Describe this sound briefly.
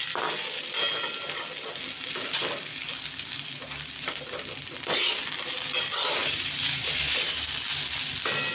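Potato sticks frying in oil in an aluminium kadhai.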